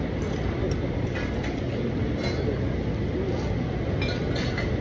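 Crowded food court background: a steady low hum of indoor crowd noise with distant voices and a few light clinks of cutlery and dishes.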